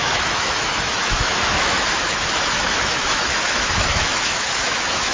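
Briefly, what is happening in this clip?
Heavy rain pouring down in a windstorm, a steady hiss of falling water. A few brief low rumbles of wind gusting on the microphone break in now and then.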